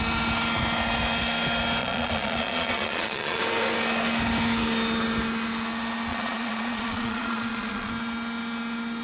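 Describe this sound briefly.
Schluter Scout RC helicopter flying.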